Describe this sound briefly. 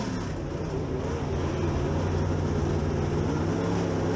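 Super late model dirt car's V8 engine at racing speed, heard from inside the cockpit.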